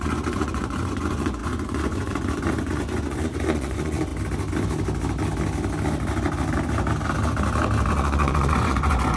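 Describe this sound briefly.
Straight-piped 2013 Camaro SS's LS3 V8, fitted with a Texas Speed stage 4 cam, idling just after a cold start.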